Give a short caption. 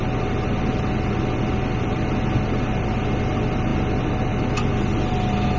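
Combine harvester running, heard from inside the cab: a steady machine drone with a low hum.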